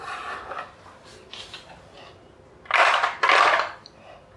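A plastic toy tractor handled on a wooden parquet floor: light knocks and clatter, then two louder, short scrapes about two and a half seconds in.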